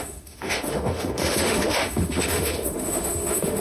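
Kittens scampering and tussling on a tile floor: a run of light, irregular pattering and scuffling that starts about half a second in.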